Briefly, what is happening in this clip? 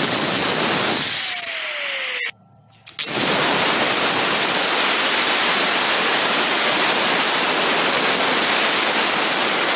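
Angle grinder grinding the head of a stainless steel bolt clamped in a vise: a loud, steady hiss of the disc on the metal in several long stretches broken by short gaps. Before two of the gaps the motor's pitch falls as it winds down.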